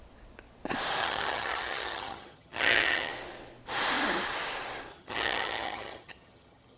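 A woman breathing forcefully in and out: four long, noisy breaths, the loudest about two and a half seconds in. This is the breathing of stomach vacuums, a full exhale to hollow out the abdomen.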